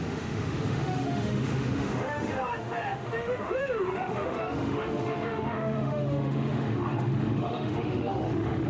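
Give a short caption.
A pack of dirt-track sport modified race cars running at race speed, many engines overlapping, their pitch rising and falling again and again as the cars lift and get back on the throttle through the turns and pass by.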